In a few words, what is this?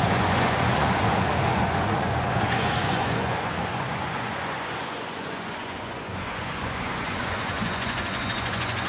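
auto-rickshaw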